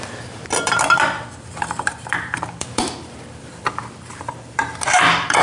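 Small metal clinks and taps from the gear and gear cover on the end of a milling machine's table leadscrew being handled and fitted, a scatter of separate light clicks with a sharper click about two and a half seconds in.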